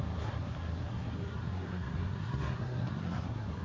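Buick Grand National's turbocharged 3.8-litre V6 running steadily at a low, even pitch, cutting in suddenly just after the start.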